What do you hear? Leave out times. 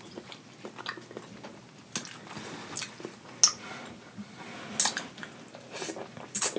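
Close-up eating sounds from a person eating sauce-dipped shrimp.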